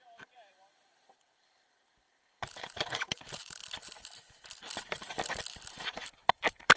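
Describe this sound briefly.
Handling noise on a body-worn action camera.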